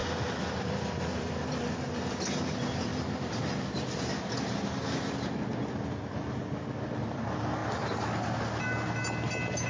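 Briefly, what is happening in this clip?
Road traffic passing.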